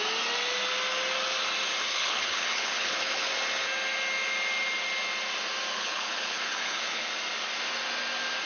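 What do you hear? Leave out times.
Electric router with a roundover bit starting up.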